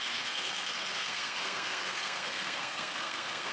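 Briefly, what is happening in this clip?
Battery-powered Plarail toy trains running on plastic track: a steady whirring and rattling of the small motors and the wheels on the plastic rails.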